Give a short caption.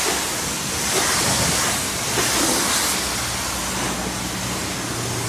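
Self-service car wash pressure-washer wand spraying water onto a car.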